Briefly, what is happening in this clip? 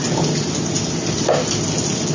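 Bacon sizzling in a frying pan: a steady hiss with fine crackles.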